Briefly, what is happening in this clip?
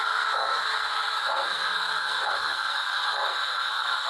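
Gauge 1 Märklin T 18 model steam locomotive running slowly.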